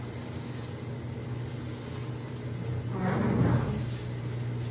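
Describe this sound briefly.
Wooden spatula stirring stew in a frying pan on a gas hob.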